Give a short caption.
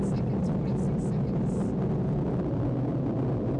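Automatic car wash equipment running, heard from inside the car: a loud, steady rushing noise with a low hum.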